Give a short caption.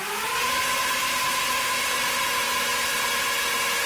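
ZMR-250 mini quadcopter's brushless motors and propellers.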